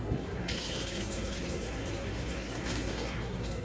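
Train lavatory sink faucet running, water splashing into the small basin, starting just under a second in.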